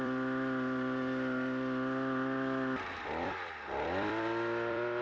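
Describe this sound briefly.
Light aircraft engine droning steadily.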